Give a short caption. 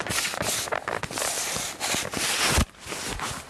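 Dry reeds and clothing rustling and crackling in irregular spurts as a man kneeling in the reeds shifts and handles a long pole.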